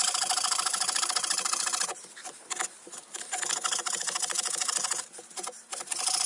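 Victorinox pocketknife saw blade cutting across a hard larch board: fast rasping back-and-forth strokes in runs of a second or two, broken by several short pauses.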